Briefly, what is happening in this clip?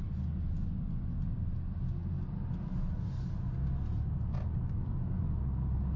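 Mercedes-AMG A35's turbocharged 2.0-litre four-cylinder engine and exhaust, on a stage 1 tune with the rear silencer (back box) removed, droning inside the cabin while driving, with tyre and road rumble.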